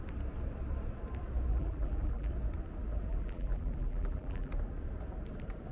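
City street ambience: a steady low rumble of traffic, with faint scattered clicks and distant voices.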